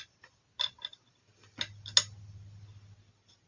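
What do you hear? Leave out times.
Irregular small clicks and taps of hard plastic as parts of a gaming chair's armrest are pushed and worked into place by hand, with one sharper click late on.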